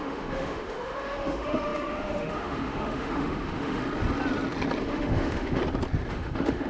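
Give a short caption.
Trek Powerfly 5 e-mountain bike's Bosch mid-drive motor whining as it assists pedalling, its pitch wavering up and down with cadence, over wind buffeting the chest-mounted microphone and tyres rolling on a dirt singletrack. A few sharp knocks and rattles from bumps in the trail.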